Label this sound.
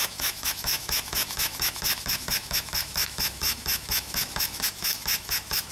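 pencil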